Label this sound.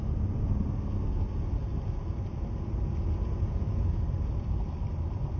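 car engine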